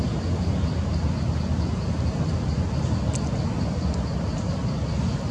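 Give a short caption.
Steady low rumbling background noise.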